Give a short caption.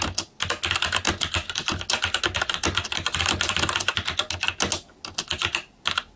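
Fast typing on a JamesDonkey 619 mechanical keyboard with Gateron brown switches.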